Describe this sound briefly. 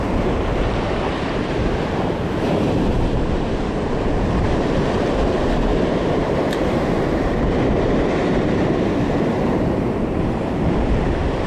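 Ocean surf washing over a rocky shoreline, with wind buffeting the microphone in a steady low rumble.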